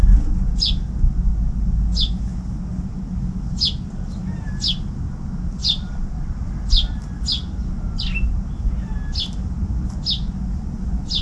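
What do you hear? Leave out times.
A bird chirping.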